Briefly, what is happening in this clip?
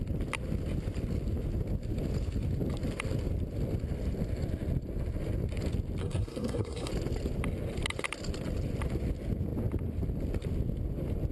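Mountain bike descending a dirt singletrack: a steady low rumble of wind on the microphone and tyres on the trail, with scattered clicks and rattles from the bike over bumps.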